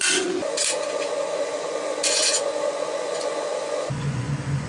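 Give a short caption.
Metalworking sounds: flat steel bar pieces and locking pliers clinking and scraping on a steel welding table.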